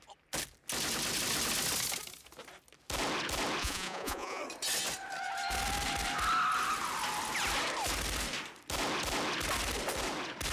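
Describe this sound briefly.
Heavy gunfire in a street shootout: rapid volleys of shots from several guns, broken by short lulls.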